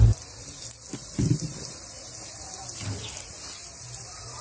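Steady rain-like hiss of background noise, with a dull low thump about a quarter second in and a second one about one and a half seconds in.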